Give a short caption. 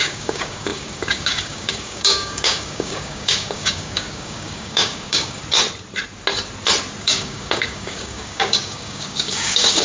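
A metal spatula scraping and tapping against a steel wok while chopped garlic and ginger sizzle in hot coconut oil, in repeated short strokes.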